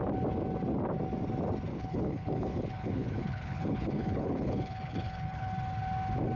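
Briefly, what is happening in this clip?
Diesel-electric locomotive engine running under load as it hauls a long passenger train out of the station toward the listener, with irregular knocks of wheels running over rail joints and points, and a steady high tone held throughout.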